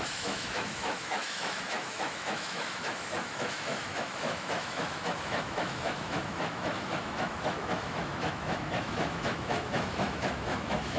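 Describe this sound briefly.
Steam locomotive venting a loud hiss of steam.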